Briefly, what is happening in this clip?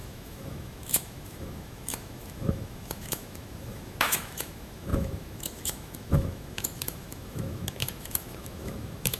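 Steel barber scissors snipping right at a microphone's furry windscreen: many short, crisp snips at an irregular, unhurried pace.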